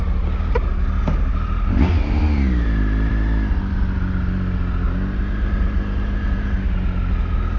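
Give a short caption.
Motorcycle engine pulling away and accelerating through the gears.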